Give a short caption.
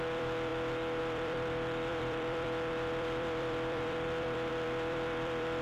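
Powered parachute's engine and pusher propeller running at a steady cruise: a loud, even drone that holds one pitch throughout.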